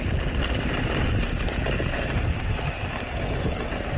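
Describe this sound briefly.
Mountain bike riding over rough ground: a steady rumble and rattle of tyres and bike, mixed with wind buffeting the microphone.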